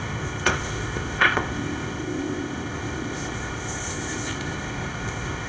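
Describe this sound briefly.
Small cutting nippers snipping the tag end of monofilament fishing line at a hook's knot.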